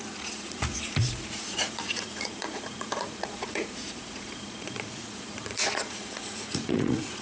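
Small flush cutters snipping the excess coil leg wire on a rebuildable atomizer deck: a sharp snap right at the start and another about five and a half seconds in, with small metallic tool-handling clicks between them and a duller knock near the end.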